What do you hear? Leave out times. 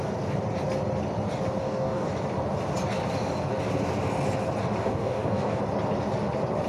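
Open-top freight wagons rolling past with steady wheel-and-rail noise and a steady whining tone.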